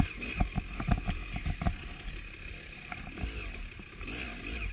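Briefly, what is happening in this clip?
KTM 300 two-stroke dirt bike engine heard from on board, revs rising and falling as the rider throttles on and off along a rough trail.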